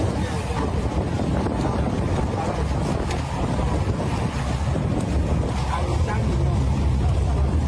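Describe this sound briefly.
Speedboat engine running at speed.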